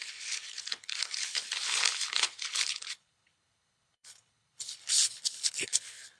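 Brown paper bag crinkling as it is squeezed and twisted shut around the top of a glass jar. It comes in two spells with a short pause between them, and there is a low knock near the end.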